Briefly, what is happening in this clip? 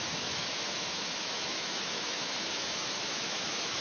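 Waterfall cascading over boulders: a steady, loud rushing hiss of falling water, unchanging throughout.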